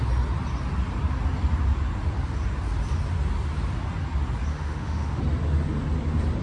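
Steady low rumble of distant street traffic, with no distinct events.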